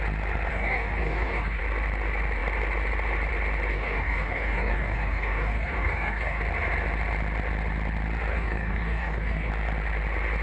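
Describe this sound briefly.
Go-kart engine heard from on board the kart.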